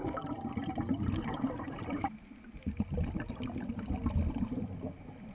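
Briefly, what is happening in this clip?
Scuba diver breathing through a regulator underwater, heard over several breaths. Each inhale is a short hiss, and each exhale is a long rush of bubbling, gurgling exhaust bubbles.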